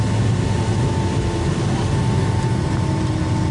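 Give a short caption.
Cabin noise of a Boeing 757-200 taxiing, heard from a seat over the wing: the jet engines running at low thrust with a deep rumble and a steady whine.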